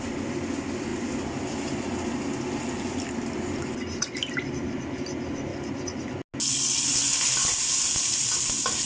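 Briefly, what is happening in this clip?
Garlic and shallots sizzling in oil in a wok, stirred with a metal spatula that scrapes and clicks against the pan.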